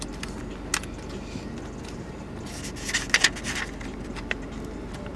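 Small plastic and metal clicks and rattles as a laptop SO-DIMM RAM module is pushed into its slot and handled: a sharp click about a second in, a cluster of clicks around three seconds in, and another near the end.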